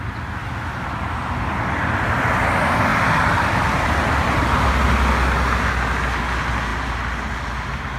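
A car driving past on the road, its tyre and engine noise swelling to a peak about halfway through and then fading away.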